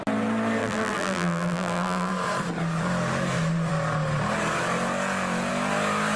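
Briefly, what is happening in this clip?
Historic rally car engines running at high revs on a closed special stage, the pitch climbing under acceleration and dropping at each gear change or lift for a bend.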